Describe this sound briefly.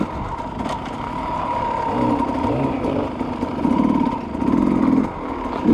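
Two-stroke enduro dirt bike engine revving up and falling back over and over as the throttle is opened and closed while riding. The loud pulls are broken by a few brief lulls where it drops off.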